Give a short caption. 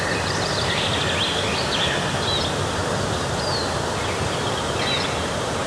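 Steady rush of a waterfall with many small songbirds chirping and singing over it, including a few longer whistled notes.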